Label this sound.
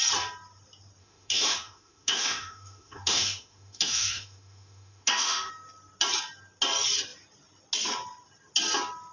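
spatula and wok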